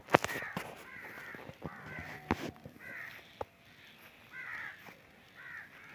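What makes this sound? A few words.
crow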